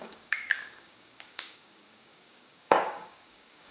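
Lips pressed together and parted after applying lipstick, making a few short, moist clicks in the first second and a half, then one louder, sharper smack just before three seconds.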